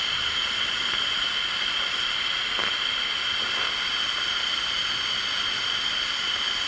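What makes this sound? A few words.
welding arc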